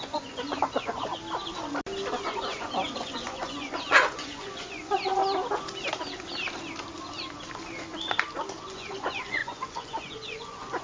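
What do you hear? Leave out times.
A flock of chickens clucking while they forage, many short calls overlapping without a break, with quick high chirps above them.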